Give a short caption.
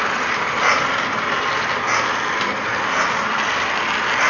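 Lionel LionChief O-gauge James locomotive running around its track.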